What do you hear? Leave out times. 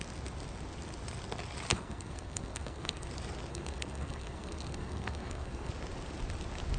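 A small campfire of birch bark curls and wood shavings crackling as it catches.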